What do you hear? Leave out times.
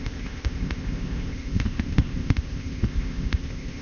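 Wind buffeting an outdoor nest-cam microphone.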